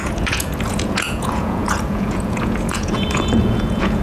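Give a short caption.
Close-miked eating: crunchy bites and chewing of crispy breaded fried chicken and honeycomb, with many sharp crackles and clicks over a faint steady hum.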